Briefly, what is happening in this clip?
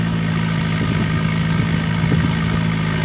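John Deere 5085M tractor's four-cylinder diesel engine running at a steady pitch under load while pulling a moldboard plow through the field, growing louder as the tractor approaches.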